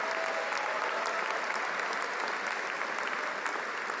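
A large audience applauding, a dense steady clapping that eases slightly towards the end.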